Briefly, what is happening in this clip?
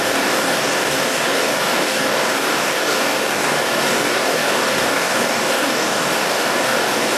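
High-pressure air compressor running loudly and steadily as it charges the station's steel storage tanks.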